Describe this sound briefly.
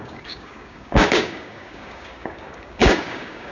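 Celtic Fireworks 'Flash Harry' 16-shot cake with 20mm tubes, firing its shots into the air.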